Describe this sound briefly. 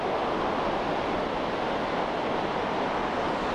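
Steady rush of small surf waves breaking in the shallows, with some wind on the microphone.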